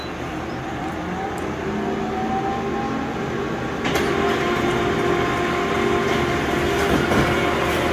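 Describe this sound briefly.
Office multifunction photocopier running.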